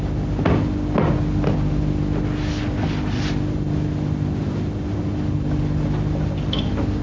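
Two sharp knocks about half a second apart, then a softer third, over a steady low hum.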